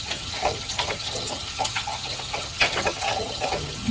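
Fish frying in a pan: a faint, steady sizzle with scattered small pops and crackles.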